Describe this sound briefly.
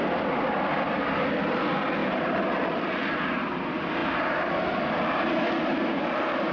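EAV-8B+ Harrier II's Rolls-Royce Pegasus turbofan running at hover power, a steady jet roar.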